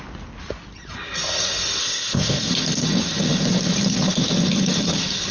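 Kitchen tap running into a stainless steel sink, splashing over courgette flowers being rinsed in a bowl beneath it. The water comes on suddenly about a second in, and there is a single knock a second later.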